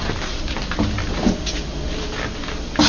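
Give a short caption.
Whole nappa leather hides being moved and turned over on a pile: soft rustling and scattered light knocks.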